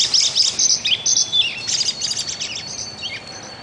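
Birds chirping in quick runs of short high notes, several a second, growing fainter toward the end, with a thin steady high whistle in the second half.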